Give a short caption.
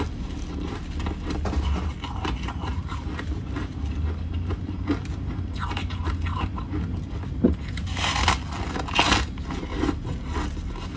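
Soft, foamy freezer frost being bitten and chewed close to the microphone, with a crunching, crackling sound.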